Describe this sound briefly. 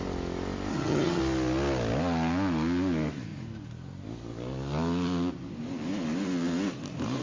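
Enduro motorcycle engines revving hard again and again, the pitch rising and falling with each burst of throttle and gear change.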